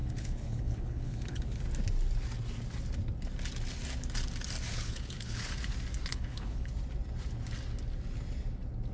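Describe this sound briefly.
Eating sounds in a car: chewing and the crinkle and rustle of a paper sandwich wrapper, over the steady low hum of the idling car.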